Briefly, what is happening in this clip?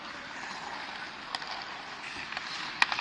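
Ice skate blades scraping and carving on rink ice, with several sharp clacks of hockey sticks and puck.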